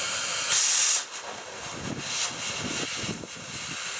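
Miniature 10.25-inch-gauge steam locomotive venting steam with a loud, steady hiss. The hiss surges briefly about a second in, then eases, with a few low puffs following.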